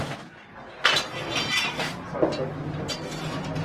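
Kitchen clatter: a sharp clink about a second in that rings briefly, then a few scattered knocks and clicks.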